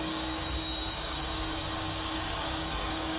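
Handheld electric power tool running at full speed with a steady high-pitched whine, held up against the cabin roof during roof preparation.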